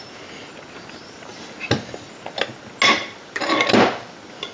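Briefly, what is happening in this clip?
Steel hand tools and the parts of a crankcase puller clinking and knocking against each other and the saw's crankcase as the puller is taken apart.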